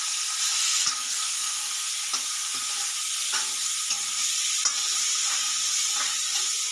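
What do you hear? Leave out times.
Green peas sizzling in hot oil in a metal kadai, with a metal ladle stirring and clinking against the pan now and then.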